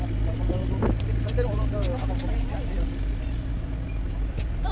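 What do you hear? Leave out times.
Engine of a river ferry running steadily: a loud, even low drone with a constant hum above it, with faint passenger chatter.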